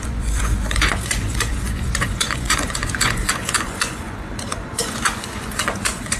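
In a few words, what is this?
chopsticks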